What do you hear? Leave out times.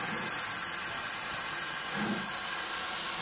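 LSWR M7 class 0-4-4 tank locomotive hissing steam while standing.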